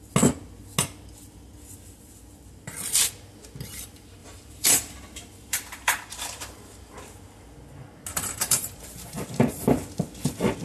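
Kitchen utensils knocking and clinking on dishes: a few separate knocks, then a quick run of clicks and clatter in the last few seconds.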